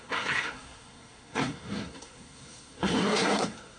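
Cables handled through the desk's cable hole, with a few short clicks and knocks. About three seconds in comes a sliding scrape, like a drawer, as the PC unit built into the underside of the desk is pulled out.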